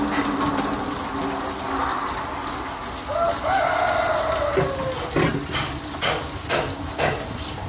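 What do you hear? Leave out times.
Boiled beeswax comb residue and hot water being ladled into a jute sack over a bucket: liquid splashing, pouring and dripping.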